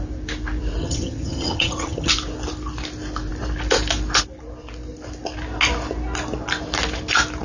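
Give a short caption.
Close-up chewing and biting of fried fish eaten by hand, with many short, crisp clicks and smacks at an irregular pace, over a faint steady hum.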